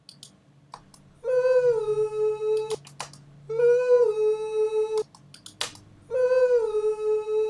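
Three audio clips cut from a band's multitrack recording, played back one after another. Each is a single sustained note, about a second and a half long, that dips slightly in pitch at its start, holds steady and then cuts off abruptly. Short clicks fall in the gaps between the notes.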